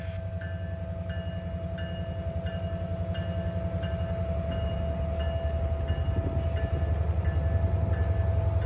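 Two EMD GP20C-ECO diesel-electric locomotives with eight-cylinder EMD 710 engines approaching under power, their low engine rumble growing steadily louder, with a bell ringing about twice a second over a steady whine.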